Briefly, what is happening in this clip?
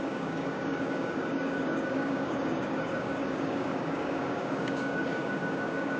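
Universal Instruments Advantis AX-72 SMT pick-and-place machine running production.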